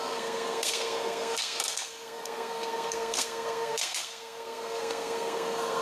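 Locking pliers being released and set down on a steel welding table: a series of sharp metal clicks and clanks, about seven in the first four seconds, over a steady hum.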